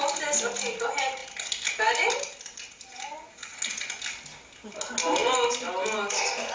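Voices of a toddler and her mother talking, played back from a video through room speakers, over the crinkle and rustle of a plastic fruit snack wrapper that the child is working to open.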